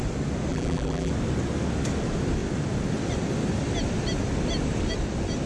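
Surf washing in and wind buffeting the microphone, a steady rushing noise. From about three seconds in, a run of short high chirps repeats about twice a second over it.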